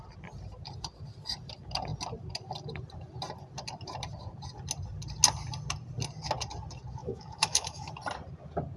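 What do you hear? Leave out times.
Ratchet wrench with a spark plug socket clicking in short, irregular runs of ticks as spark plugs are loosened from the engine.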